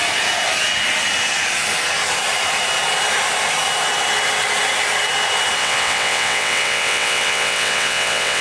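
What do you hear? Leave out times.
Drybar Double Shot Oval blow-dryer brush running continuously: a steady rush of hot air from its fan with a thin high whine held over it.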